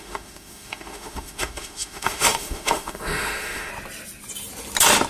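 Small clicks and taps of metal and plastic parts of a Kenwood Chef KMC510 mixer being handled during reassembly, with a brief rub, then two loud knocks about half a second apart near the end.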